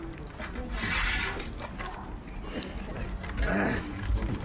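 Crickets chirring in a steady, high-pitched trill.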